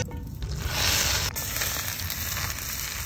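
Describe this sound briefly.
Food sizzling and frying on a charcoal grill: sliced green peppers and onions sizzle in a cast iron skillet as metal tongs stir them.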